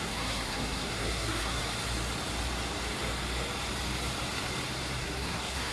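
Steam locomotive approaching slowly at a distance: a steady low rumble with a hiss of steam and no distinct beat.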